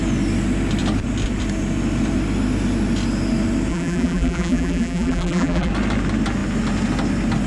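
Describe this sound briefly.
JCB 4CX backhoe loader's diesel engine running steadily under hydraulic load as the rear backhoe drags its bucket across loose gravel.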